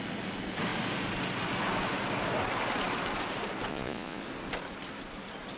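A car and a police motorcycle pulling over and stopping, heard as engine and road noise. A rush of noise swells about half a second in, then fades.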